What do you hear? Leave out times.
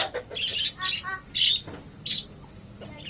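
Chickens calling in a farmyard: many short, high chirps follow one another throughout.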